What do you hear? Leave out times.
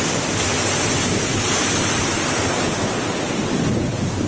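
Wind buffeting the microphone and water rushing and slapping against the hull of an aluminium motorboat running through choppy sea, in steady gusts.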